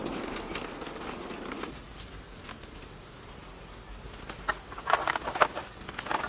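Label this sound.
bamboo poles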